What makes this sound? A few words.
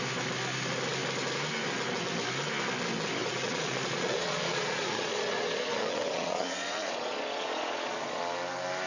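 motorcycle engine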